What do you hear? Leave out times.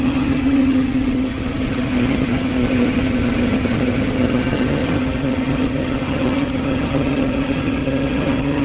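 Motorcycle engine running steadily at cruising speed, heard from on the bike with wind noise.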